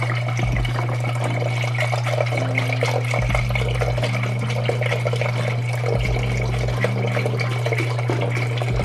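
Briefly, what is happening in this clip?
Chicken stock poured in a steady stream from a carton into a stainless steel pot, the liquid splashing into the stock already in the pot.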